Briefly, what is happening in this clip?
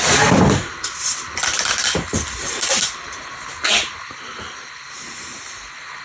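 Aerosol spray-paint cans and other objects being picked up, knocked and set down on a work table, a run of irregular clacks, with short hissing bursts of spray paint in between.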